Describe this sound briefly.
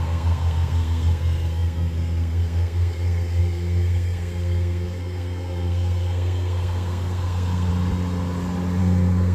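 Small tractor engines running steadily: a garden tractor pushing snow with a front plow blade and a compact tractor driving a front-mounted snowblower. The engine hum swells and eases as they move.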